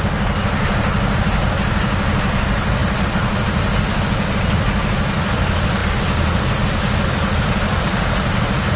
Colchester, Essex, UK - Colchester depot during the day
Military depot in Colchester